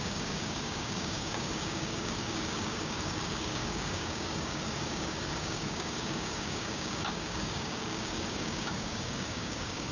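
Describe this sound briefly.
Steady rain falling on a wet paved courtyard, an even hiss.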